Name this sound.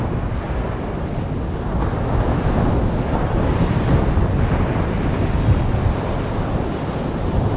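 ocean waves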